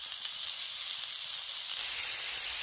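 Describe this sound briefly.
Beef lollipops sizzling on a hot flat pan over a wood fire.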